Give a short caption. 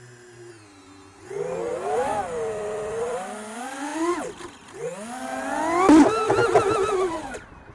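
Brushless motors and propellers of a 6S 5-inch FPV quadcopter whining, the pitch rising and falling with the throttle.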